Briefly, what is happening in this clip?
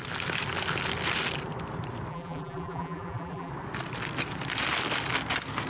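Small plastic parts bags crinkling and the loose metal clips and cotter pins inside them jingling as they are handled.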